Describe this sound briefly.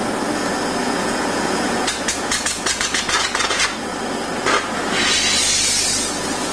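Steady roar of a gas-fired glassblowing furnace.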